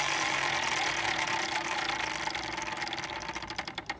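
Spinning prize wheel, its flexible pointer flicking against the wooden pegs on the rim in a rapid clatter. The clicking slows into separate clicks as the wheel runs down, then stops near the end.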